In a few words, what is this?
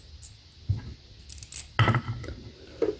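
hex key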